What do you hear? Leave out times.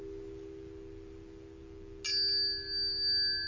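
Tuning forks ringing. A pair of low, pure tones fades slowly.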